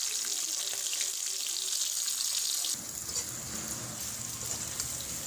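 Sliced onions sizzling in hot oil in a kadhai, a dense frying hiss. About two and a half seconds in, the sizzle drops and a low steady hum comes in while a metal spatula stirs the onions.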